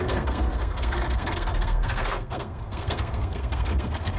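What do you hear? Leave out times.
Irregular metal clicks, knocks and rattles as a thin steel patch panel is fitted into a server cabinet's rack rails and screwed in with a hand screwdriver.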